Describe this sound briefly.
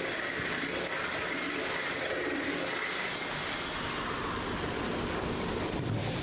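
Electric drill with a long bit boring down through a pickup truck's bed floor, making mounting holes for an auxiliary fuel tank.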